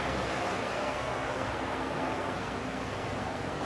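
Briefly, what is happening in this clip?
Steady background noise with a low hum; it holds even throughout, with no distinct events.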